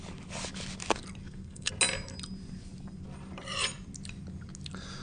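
A fork and white styrofoam takeout containers being handled, giving a few scattered scrapes and light clicks as the food is picked at.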